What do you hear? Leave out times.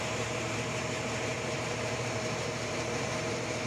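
Sawmill running steadily with its saw cutting through a large trembesi (rain tree) log: a continuous machine drone with a whine over it.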